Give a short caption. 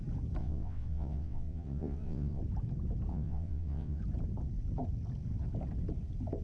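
Fishing boat under way on a lake: wind buffeting the microphone and water slapping against the hull, with many small ticks and knocks.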